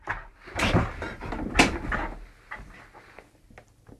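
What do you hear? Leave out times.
Small dog giving a loud bark.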